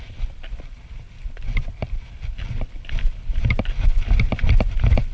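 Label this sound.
footsteps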